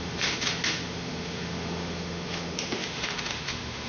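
Small metal watch parts clicking and rattling against each other in a plastic box as tweezers pick through them: a quick cluster of three clicks about half a second in, then a run of lighter clicks near the end.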